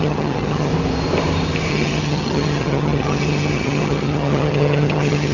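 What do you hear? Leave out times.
Passenger train running along the track, heard from inside a coach with an open window: a steady rumble with a constant low hum, faint wheel squeal now and then and a few light clicks from the wheels.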